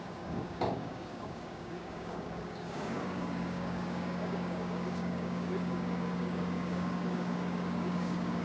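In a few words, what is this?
crane engine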